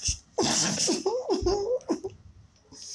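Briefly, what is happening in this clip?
Men laughing hard.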